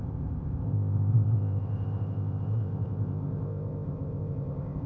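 Dodge Challenger/Charger SRT Hellcat's supercharged 6.2-litre V8 heard from inside the cabin while the car accelerates at highway speed. It is a steady, even drone that gets louder about half a second in and then holds.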